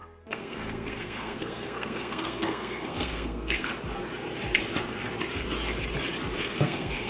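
Wooden spoon stirring a gritty mix of melted butter and granulated sugar in a glass mixing bowl, starting about half a second in: a steady scraping with a few sharp knocks of the spoon against the glass.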